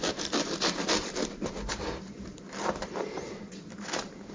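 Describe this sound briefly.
A knife sawing through long crusty loaves of bread on a wooden cutting board, in repeated back-and-forth strokes, with the crust crackling and the odd sharp knock.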